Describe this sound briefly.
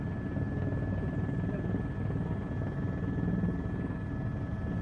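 Helicopter heard from inside its cabin.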